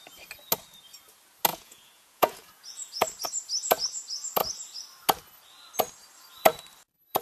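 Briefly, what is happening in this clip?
Wood being cut with a hand saw.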